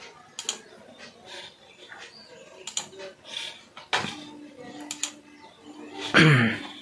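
Scattered, irregular clicks from a Portronics Hydra 10 keyboard and a Portronics wireless mouse in use. About six seconds in comes the loudest sound, a brief low voice sound falling in pitch.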